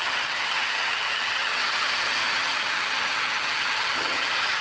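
Steady drone of a Piper PA-28's single piston engine and propeller with rushing airflow, heard inside the cockpit on final approach.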